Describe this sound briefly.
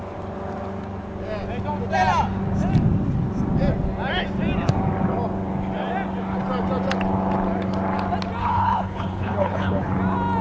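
Soccer players shouting and calling to each other on the field over a steady low engine hum, with a few short knocks.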